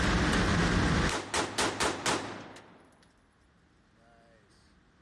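A pistol fired rapidly, about five shots in quick succession over about a second, each crack ringing in an indoor range. A loud steady rushing noise comes before the shots and stops abruptly as they begin.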